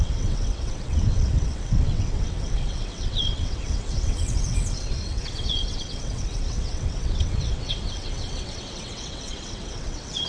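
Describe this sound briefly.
Rural outdoor ambience: birds chirping and trilling, with uneven gusts of wind rumbling on the microphone.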